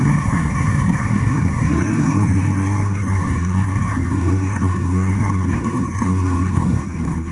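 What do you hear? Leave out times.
ATV engine running steadily under way, heard from on board the quad.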